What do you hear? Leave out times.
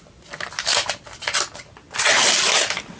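Paper rustling and crinkling in short bursts as an envelope is opened and a folded letter drawn out and unfolded.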